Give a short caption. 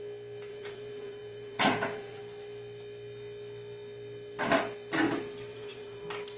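Hand-washing dishes at a kitchen sink: plastic containers, spoons and cutlery knock and clink against each other and the sink at irregular intervals.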